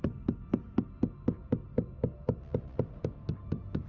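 Steady tapping, about four taps a second, on a sailboat's fibreglass deck around the main shroud chain plate: a tap test for delamination, where a dull-sounding tap marks delaminated, likely water-soaked laminate, which the tapper finds here.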